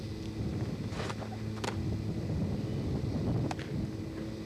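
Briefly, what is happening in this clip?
Wind buffeting the camcorder microphone in a loud, steady low rumble, with a few sharp knocks.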